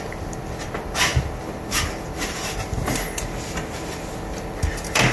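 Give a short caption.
Scattered light knocks and rustles as a puppy paws at and pushes its fabric dog house around inside a plastic playpen.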